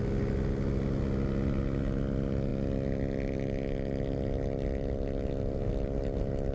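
150 cc single-cylinder motorcycle engine running at steady high revs while riding at speed, with wind buffeting the microphone.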